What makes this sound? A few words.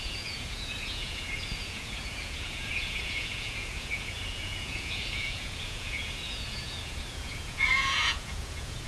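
goat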